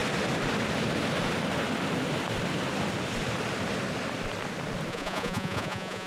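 Sea surf washing on the shore of the Bristol Channel, loudest at the start and easing off after about two seconds into a steady wash, with wind buffeting the microphone.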